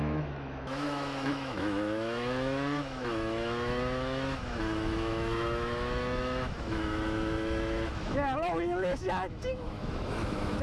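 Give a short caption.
Yamaha RX-King two-stroke single-cylinder engine accelerating hard under riding, its note climbing as it revs.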